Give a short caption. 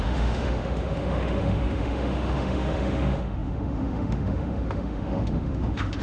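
Kobelco hydraulic excavator working: the diesel engine runs steadily under load with a held hydraulic whine, while the steel bucket scrapes and knocks against hard black sand and stones several times.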